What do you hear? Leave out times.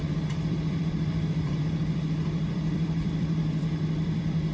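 Jet airliner cabin noise while taxiing: a steady engine rumble with a low hum on top.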